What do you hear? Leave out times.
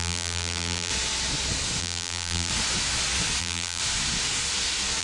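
Norfolk & Western 4-8-0 steam locomotive No. 475 working slowly, first with a low pulsing rumble and faint hiss.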